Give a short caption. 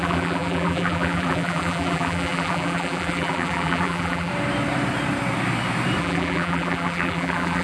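Kobelco SK200-8 Super XM hydraulic excavator's diesel engine running steadily as the machine digs and swings its bucket.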